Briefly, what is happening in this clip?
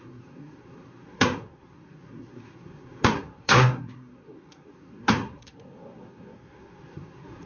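A string of revolver shots, .38 Special rounds fired from a Smith & Wesson M586.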